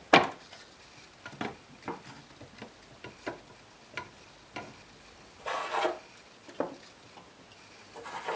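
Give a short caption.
Wooden chisel rack loaded with chisels being handled and set into a tool cabinet: scattered wooden knocks and clicks.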